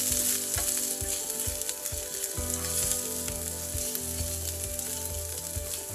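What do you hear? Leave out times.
Chopped garlic and ginger sizzling in hot oil in a non-stick frying pan, stirred with a wooden spatula.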